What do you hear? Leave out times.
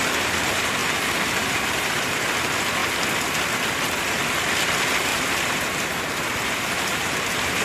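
Heavy rain pouring down, a steady dense hiss of rain on the ground and surfaces.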